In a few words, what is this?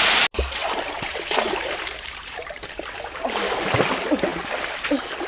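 frying fish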